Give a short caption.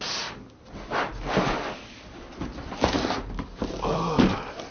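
A large cardboard box being opened and its packaging handled: irregular scraping, rustling and knocks of cardboard flaps and foam inserts.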